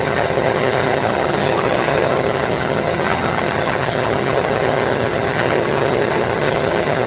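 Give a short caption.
Electric motor of a baati dough-ball-forming machine running steadily, a constant hum with mechanical whirring from its roller drive.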